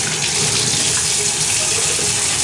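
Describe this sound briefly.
Faucet water running steadily into a plastic utility sink, splashing over a protein skimmer cup whose neck is being scrubbed out by hand with a sponge.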